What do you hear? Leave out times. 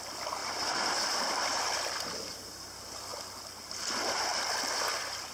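Small waves lapping on a pebble beach.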